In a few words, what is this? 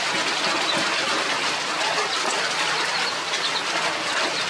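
outdoor ambience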